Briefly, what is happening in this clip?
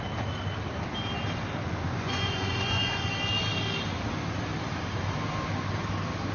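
Busy road traffic: motorcycles and other vehicles passing with a steady low rumble, and frequent short horn honks throughout.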